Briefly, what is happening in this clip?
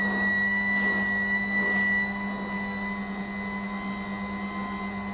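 Electric home oil press machine running: a steady motor hum with a high whine as the feed arm turns through the seeds in the hopper.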